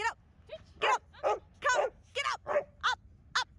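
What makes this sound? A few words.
dog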